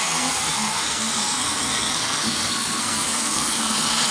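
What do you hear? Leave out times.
Battery-powered toy train running on plastic track.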